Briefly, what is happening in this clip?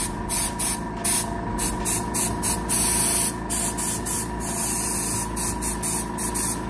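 Airbrush spraying hair pigment onto the side of a haircut in many short hissing bursts, some held a little longer, to fill in thin, patchy areas. A steady hum runs underneath.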